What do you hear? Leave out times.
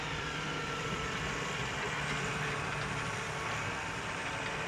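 New Holland T7.210 tractor's six-cylinder diesel engine running steadily under load while pulling a mounted reversible plough.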